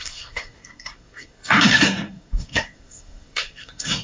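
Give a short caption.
Scattered clicks, taps and knocks from hands handling an iPhone 7 and a precision screwdriver on a rubber repair mat while the phone's bottom screws are driven in and the tool and phone are set down.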